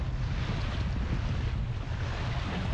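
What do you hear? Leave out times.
Wind buffeting the microphone in a steady low rumble, over waves rushing and splashing against the hull of a small sailing dinghy beating upwind into the chop.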